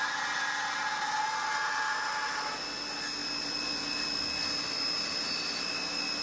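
Rüsch CNC beam drilling and sawing line running: a steady mechanical whine with several high, steady tones over a noisy bed. A layer of mid-pitched tones stops about two and a half seconds in, and there is a brief clack near the end.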